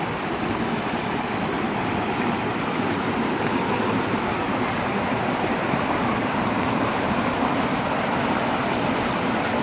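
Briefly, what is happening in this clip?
Shallow rocky creek splashing over small cascades.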